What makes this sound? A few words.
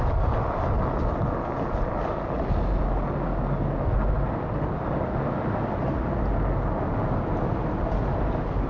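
wind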